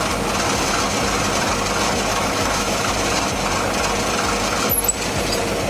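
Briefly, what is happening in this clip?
Bench milling-drilling machine running with a steady motor hum and mechanical noise.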